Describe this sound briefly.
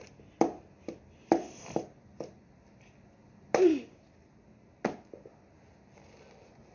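Repeated blows to a doll lying on the floor, struck by a hand holding a small object.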